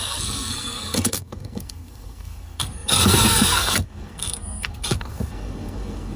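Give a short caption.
Milwaukee cordless impact driver running, driving screws through a metal bracket into a dashboard.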